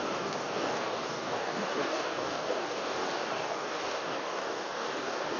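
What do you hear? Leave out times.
Fast-flowing river water rushing steadily past the bank.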